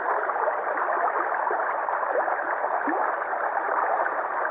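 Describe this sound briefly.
Shallow river water rushing and swirling around a concrete ledge, a steady turbulent flow.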